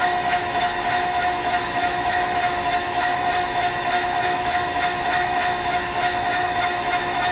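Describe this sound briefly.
Steady mechanical whine over a hiss from a running machine, holding one pitch without a break.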